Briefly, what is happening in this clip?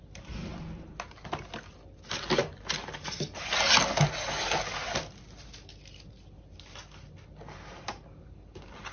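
Paper rustling and light knocks as white cardboard pastry boxes and a printed paper sheet are handled and opened by hand. Scattered taps throughout.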